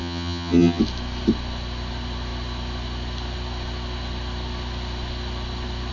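Hard drive spinning with a steady hum, with a few brief seek sounds about half a second in. It sounds like a healthy drive, yet it has corrupted disk firmware and the computer cannot detect it.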